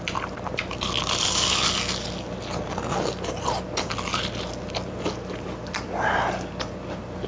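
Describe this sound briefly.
Close-miked eating of deep-fried shrimp toast (menbosha): the crisp fried bread crunches loudly in several bites, with chewing and small clicks between them.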